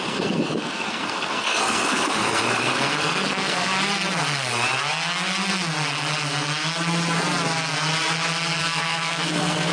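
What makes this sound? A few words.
drone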